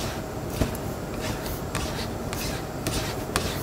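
Wooden scraper pushing hot boiled potato through the mesh of a drum sieve (tamis). Faint, repeated scraping strokes with a few light knocks, about six in four seconds.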